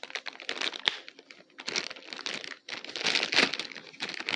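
Plastic toy packaging crinkling and rustling in irregular bursts as a Happy Meal toy's wrapper is handled and opened, louder about three seconds in.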